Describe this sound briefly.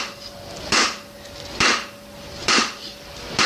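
Hand hammer forging a red-hot 52100 bearing-steel parang blade on a round steel anvil.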